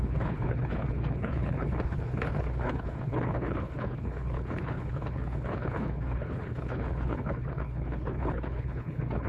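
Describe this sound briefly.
Wind buffeting the microphone aboard a boat at sea, in irregular gusts over a steady low rumble, with water rushing past.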